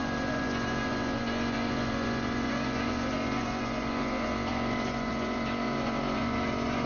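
Air compressor running steadily, supplying a paint spray gun, with a fast low pulsing under a constant hum.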